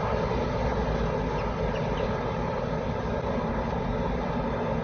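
Steady outdoor background rumble, even and unbroken, with no distinct knocks or calls standing out.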